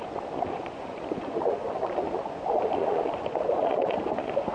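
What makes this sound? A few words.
water splashing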